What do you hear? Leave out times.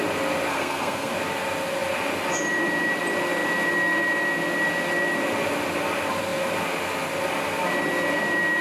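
A CNC mill thread-milling aluminium: the spindle and an air jet give a steady hiss.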